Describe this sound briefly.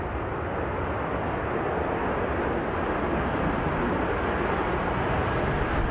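Airbus A320-200 jet airliner's engines during the landing rollout.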